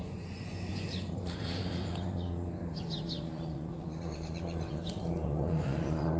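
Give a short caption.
Songbirds chirping and twittering in short calls over a steady low hum.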